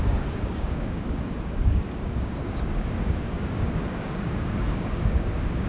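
Wind blowing over the microphone and through vegetation, with short high chirps repeating about three times a second and a brief cluster of calls about two and a half seconds in.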